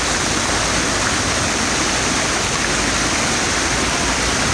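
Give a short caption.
Fountain water jets splashing steadily onto a rock and into a shallow pool.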